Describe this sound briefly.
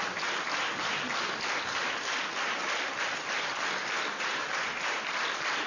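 Audience applauding.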